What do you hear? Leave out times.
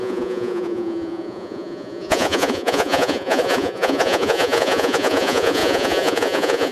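Electric motor and propeller of an X-UAV Talon RC plane, heard from its onboard camera, whining with a pitch that rises and falls as the throttle changes.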